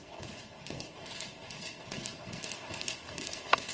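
Horse trotting on sand footing in an indoor arena: soft hoofbeats in a steady rhythm, with one short, sharper sound just before the end.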